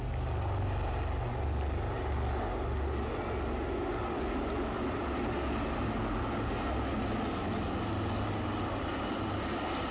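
HAL Dhruv helicopters flying overhead: loud, steady rotor and engine noise with a heavy low pulsing.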